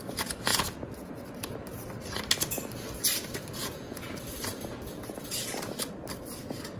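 Paper calendar pages in a ring-bound pocket Filofax being turned one after another by hand, giving several faint rustles and flicks.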